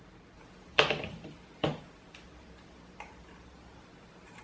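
Clicks and knocks of small hard tools and a box mod being handled and set down on a desk mat: two sharp knocks about one and two seconds in, the first ringing briefly, then a few faint ticks.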